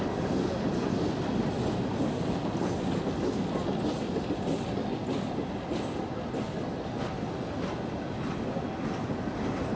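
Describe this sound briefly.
Steel wheels of a long string of coal hopper cars rolling past on the rails: a steady, loud rumble with frequent sharp clicks.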